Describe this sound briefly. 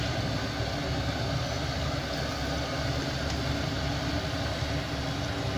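Chicken pieces deep-frying in a large steel karahi of hot oil, a steady sizzling hiss over a steady low rumble.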